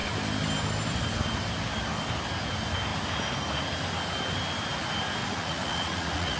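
Steady city street-traffic noise: a continuous low rumble of vehicle engines under a wash of road noise.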